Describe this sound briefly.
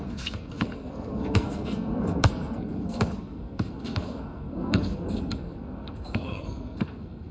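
Basketball dribbled on an outdoor hard court: a run of sharp bounces, quick in places and more spaced out in others.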